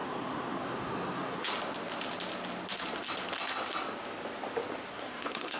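Blue-fronted Amazon parrot's beak clicking and rattling against the metal chain and bars of its cage, in several quick clusters of clatter from about one and a half seconds in until about four seconds in.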